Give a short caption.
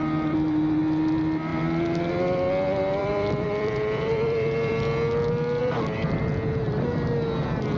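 Honda racing motorcycle's engine, heard from on board: it idles.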